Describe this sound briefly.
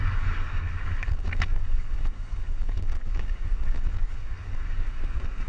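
Mountain bike descending fast on a dirt trail: heavy wind buffeting on the microphone over the steady rumble of tyres on dirt.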